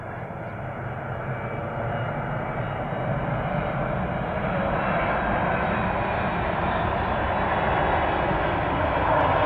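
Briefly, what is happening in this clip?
Emirates Boeing 777-300ER's GE90-115B jet engines during landing, growing steadily louder as the airliner touches down and rolls closer.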